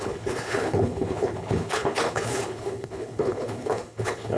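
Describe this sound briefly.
Cardboard laptop box being handled: scrapes and rustles of the cardboard with a few sharp knocks spread through.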